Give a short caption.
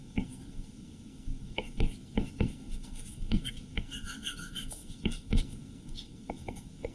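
A stylus tapping and stroking on the glass screen of a 12.9-inch iPad Pro while drawing: irregular short plastic ticks, sometimes in quick runs, over a low steady hum.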